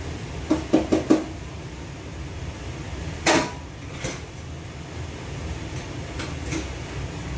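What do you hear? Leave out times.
Kitchenware clattering.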